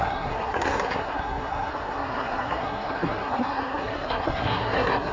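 Water splashing and running off a rusty iron gate as it is hauled up out of the canal on a magnet rope, with a few light knocks.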